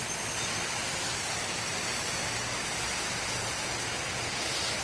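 Steady rushing outdoor background noise, with no single sound standing out.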